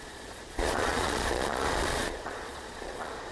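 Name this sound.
rustle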